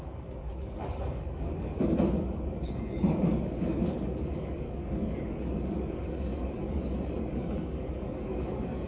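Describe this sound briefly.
Steady rumble of an Odakyu 60000-series MSE limited express, heard from inside the carriage as it runs at speed through an underground station and on into the tunnel.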